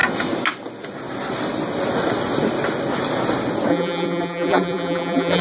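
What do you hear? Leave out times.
Steady, faint background noise with a few small clicks from jumper-wire clips and meter leads being handled on a relay's terminals.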